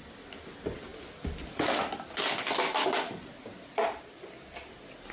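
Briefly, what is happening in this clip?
Hard objects clattering: a few light knocks.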